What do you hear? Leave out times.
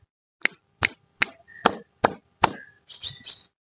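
Fingers tapping on plastic-wrapped lollipops: a quick run of light taps.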